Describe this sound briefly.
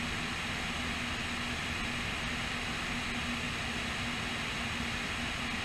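Cessna O-2A in steady cruise: the drone of its two push-pull piston engines and propellers under a heavy, even rush of airflow over the wing-mounted camera.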